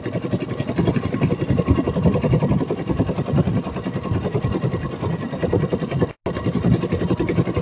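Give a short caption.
Small fishing boat's engine running steadily while the boat is underway, with a few momentary dropouts in the sound.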